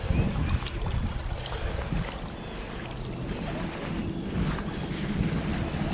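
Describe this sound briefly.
Wind rushing on the microphone with small waves lapping against a rocky lakeshore, a steady noise throughout.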